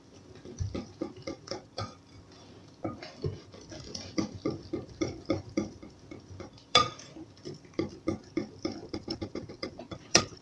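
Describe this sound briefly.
Wire whisk beating cake batter in a glass bowl as flour is worked in, its wires ticking against the glass.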